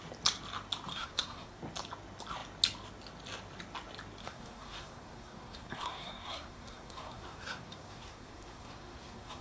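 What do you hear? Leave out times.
A person eating close to the microphone: chewing and biting.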